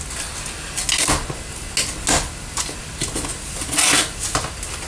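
Cardboard retail box being handled and opened by hand: a few short sharp scrapes and taps of cardboard, the loudest about two seconds in, and a longer rustle about four seconds in.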